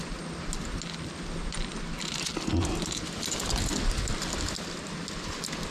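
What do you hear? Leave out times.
Irregular light clicks and clinks of fishing tackle being handled while a freshly landed fish, hooked through the eye by the lure, is unhooked.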